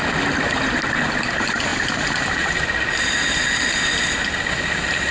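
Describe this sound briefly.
Underwater ambience picked up by a diver's camera: a steady hiss with a thin constant whine and scattered faint clicks.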